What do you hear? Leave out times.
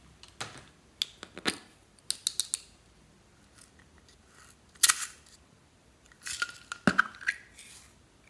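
Small plastic items handled close to the microphone: scattered clicks, taps and short rustles.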